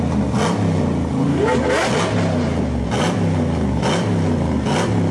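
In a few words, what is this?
car engine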